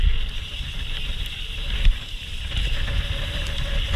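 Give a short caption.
Mountain bike running fast down a packed-dirt trail: tyre rumble with frequent sharp jolts over bumps, wind on the microphone and a steady high hiss.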